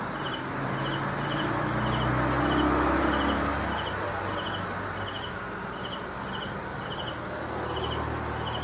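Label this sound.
cricket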